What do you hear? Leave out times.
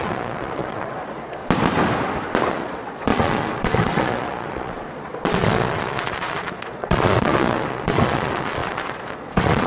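Japanese starmine fireworks barrage: aerial shells bursting with sharp bangs one after another in uneven clusters, about a dozen in all, each trailing off in a long rolling echo.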